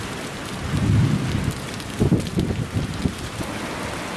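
Heavy rain pouring down in a steady hiss, with low rumbles about a second in and again from about two to three seconds in.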